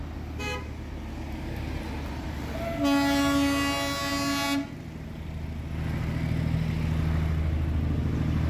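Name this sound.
train and traffic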